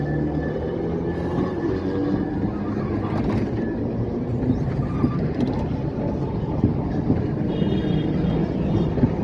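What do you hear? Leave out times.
Alexandria Raml tram approaching and passing close by.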